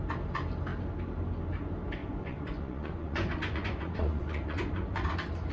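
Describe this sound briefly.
Metal spoons and kitchen utensils being handled.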